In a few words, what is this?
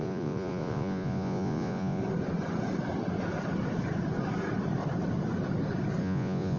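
boat engine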